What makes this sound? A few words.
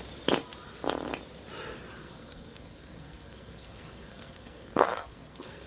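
flatulence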